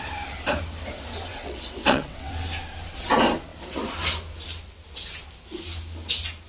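Irregular short scrapes and knocks from a razor being drawn through shaving foam and chest hair and handled between strokes, over a steady low hum.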